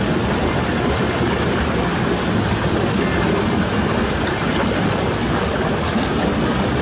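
Steady, loud rushing water noise in a pool area.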